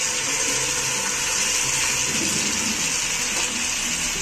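Pieces of goat liver frying in hot oil with ginger-garlic paste: a steady sizzle in the pan as they are turned with a wooden spatula.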